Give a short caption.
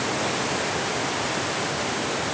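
Shallow stream water running over gravel and rocks, a steady rushing hiss.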